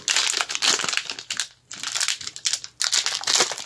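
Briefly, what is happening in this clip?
Foil wrapper of a 1990-91 NBA Skybox Series II trading-card pack crinkling in rapid crackly bursts as gloved hands tear it open, in three spells with short breaks between.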